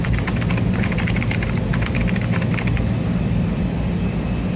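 Street ambience: a steady low traffic rumble, with a run of rapid, irregular clicks over the first three seconds.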